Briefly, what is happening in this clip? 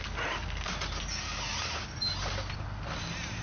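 Small electric motors of a homemade RC car with a grabber claw.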